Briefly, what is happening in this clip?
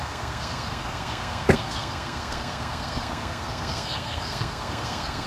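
Outdoor ambience: small birds chirping over a steady low hum.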